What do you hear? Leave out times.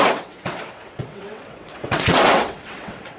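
Rifle shots from shooters along a firing line: about six loud sharp reports at uneven intervals, a few quick pairs and longer gaps, with fainter shots between.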